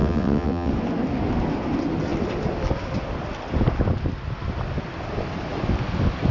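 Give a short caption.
Wind buffeting the camera's microphone: a steady low rumble.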